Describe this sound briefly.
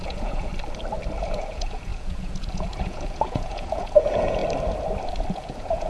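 Muffled water noise heard underwater: a steady low rumble with gurgling and sloshing that swells and fades, and faint scattered clicks.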